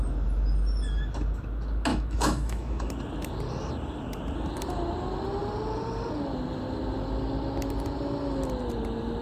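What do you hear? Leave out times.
Mercedes-Benz OC500LE bus running.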